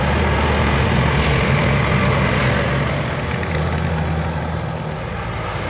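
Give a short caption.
LiuGong B160C crawler bulldozer's diesel engine running steadily under load as it pushes earth and gravel.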